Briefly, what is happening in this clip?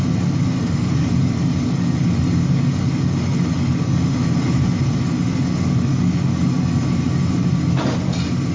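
Forging press running with a steady, heavy drone while it presses a red-hot chisel blank.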